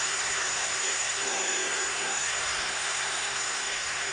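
Festool plunge router running at speed while it bores shelf-pin holes through a template into red oak plywood: a steady high-pitched whir.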